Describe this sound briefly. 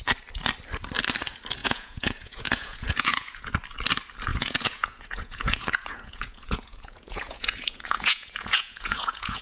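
Border collie biting and chewing chicken pieces fed from a hand, a dense run of crunchy bites and chewing.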